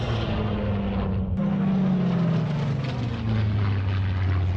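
Single-engine propeller fighter plane's piston engine running loud as it flies past, its note falling steadily in pitch as it passes.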